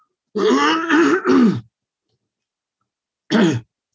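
A man clearing his throat with voiced grunts for over a second, starting about half a second in, then once more briefly near the end.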